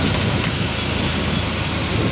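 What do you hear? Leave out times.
Auto-rickshaw on the move, heard from inside its open-sided cabin: a steady engine drone with road and wind noise.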